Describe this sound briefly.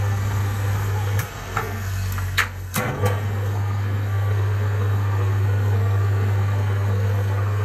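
Lathe running with a steady low hum, with a few sharp clicks and knocks.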